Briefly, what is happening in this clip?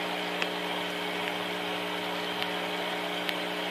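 Steady mechanical hum made of several even tones over a constant hiss.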